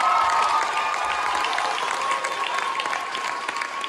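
Theatre audience clapping, with one voice holding a long, high cheer over the applause.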